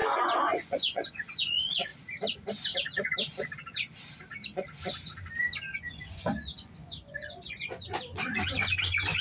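Birds chirping: many short, high chirps in quick succession, thinning out around the middle and picking up again near the end.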